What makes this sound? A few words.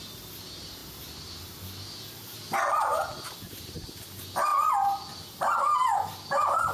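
dog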